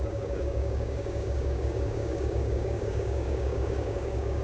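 A boat's motor running steadily: a constant hum over a deep rumble.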